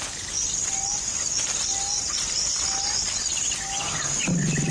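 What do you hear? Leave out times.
Lion and lioness growling.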